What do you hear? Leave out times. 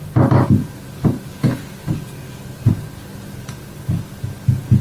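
Silicone spatula stirring flour in a ceramic bowl: faint, irregular knocks and scrapes of the spatula against the bowl.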